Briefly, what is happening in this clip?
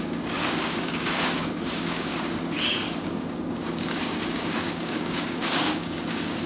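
Crumpled paper towel and tissue paper rustling and crinkling in short irregular bursts as the pile shifts, over a steady low hum.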